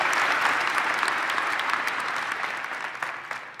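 Large auditorium audience applauding, the clapping fading away steadily and dying out near the end.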